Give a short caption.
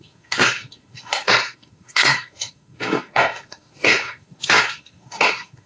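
Trading cards and their box being handled on a glass counter.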